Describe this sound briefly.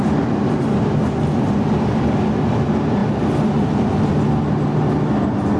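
Scania N113DRB double-decker bus's straight-six diesel running under way with a steady rumble, its engine note rising and dropping a few times as the bus changes speed.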